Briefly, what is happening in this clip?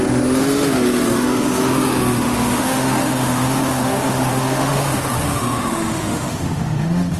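Super Stock pulling tractor's turbocharged engine at full throttle on a pull, a steady engine note under a high whine.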